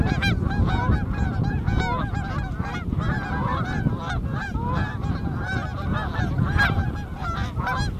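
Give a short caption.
A large flock of Canada geese honking and calling continuously, many overlapping voices, as the birds circle low and set down into the decoys. Wind rumbles on the microphone underneath.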